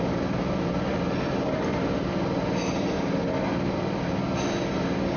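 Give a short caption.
Large engine lathe running, its motor and gear drive giving a steady mechanical hum with several tones as a heavy steel cylinder turns in the chuck. Occasional short clicks and light knocks sound over it.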